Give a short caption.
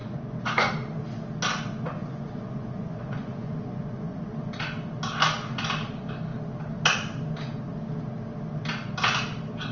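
Irregular short metallic clicks and knocks of a wrench and bolts being worked on a steel weight-bench frame during assembly, over a steady low hum.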